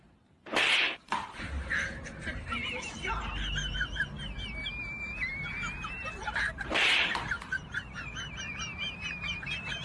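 Birds chirping and warbling steadily in the background. Two short, loud whooshing bursts of noise cut in, one about half a second in and one about six and a half seconds in.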